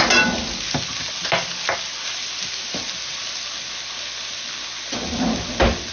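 Goat offal frying with a steady faint sizzle in a metal pan while a spoon stirs it, clinking and scraping against the pan several times; the loudest knock comes near the end.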